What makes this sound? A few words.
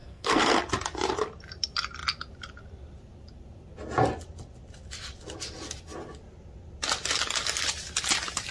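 plastic bag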